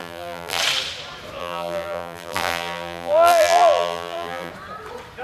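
Two sharp cracks about two seconds apart, then a louder crack with a short shout, over the chatter of a large hall.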